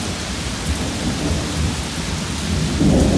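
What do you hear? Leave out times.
Thunder rolling almost without a break.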